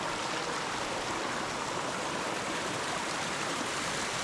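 A shallow river tumbling over small rocky cascades and low waterfalls, heard close to the water: a steady, even rush and splash.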